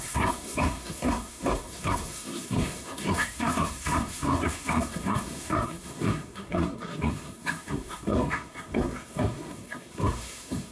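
Sow grunting in a steady run of short grunts, about three a second, growing quieter near the end.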